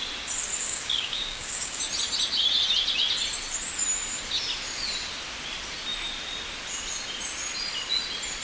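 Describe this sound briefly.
Small birds chirping steadily, an unbroken stream of short, high calls and trills.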